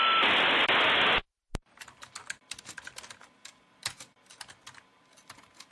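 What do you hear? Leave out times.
A dial-up modem connecting.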